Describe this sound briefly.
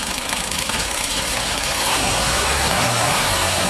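Long 2510 DTC tractor's three-cylinder diesel engine running while the tractor is driven back and forth.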